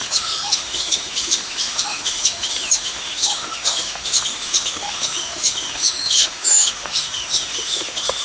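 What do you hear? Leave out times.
Nestling songbirds begging in the nest: a continuous run of rapid, high-pitched cheeps, with softer, lower call notes scattered through.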